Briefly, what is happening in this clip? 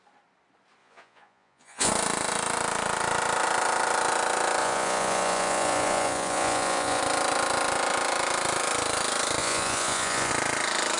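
Pneumatic air hammer rapidly hammering the edge flange of a thin 0.025-inch aluminium wing rib down over a clamped form block. It runs in bursts.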